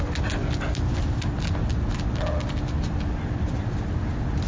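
Shetland sheepdogs playing: the tail of a bark at the very start and one short yip about half a second in, then mostly quiet with a few faint ticks over a low steady hum.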